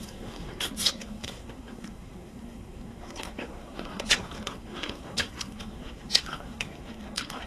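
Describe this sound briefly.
Close-up chewing and biting of crispy fried chicken: scattered short crunches and mouth clicks.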